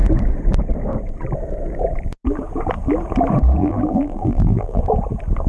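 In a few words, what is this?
scuba bubbles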